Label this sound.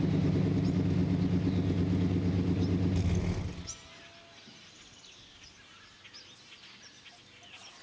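truck exhaust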